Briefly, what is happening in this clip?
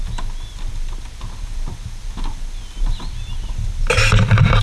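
Footsteps knocking on the wooden planks of a suspension bridge, irregular hollow footfalls over a low rumble, with birds chirping faintly.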